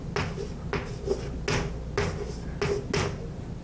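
Chalk tapping on a blackboard while writing, a string of about eight faint, sharp clicks at uneven spacing, roughly two a second.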